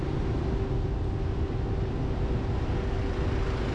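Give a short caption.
Car driving slowly along a city street: a steady low rumble of engine and tyres with a constant hum.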